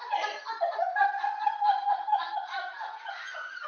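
Women laughing hard with high-pitched, continuous giggling that eases off a little near the end.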